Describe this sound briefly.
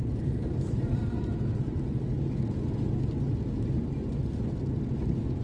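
Steady road noise inside a car driving at freeway speed in rain: engine and tyres running on wet pavement, a constant low rumble with no sudden events.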